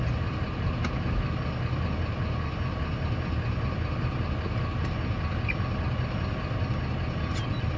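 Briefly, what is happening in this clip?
Steady low rumble of a car's engine running, even throughout.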